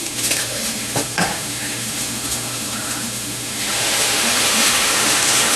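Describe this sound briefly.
Diced pork frying in a nonstick pan, with a few sharp clicks and scrapes of the spoon against the pan.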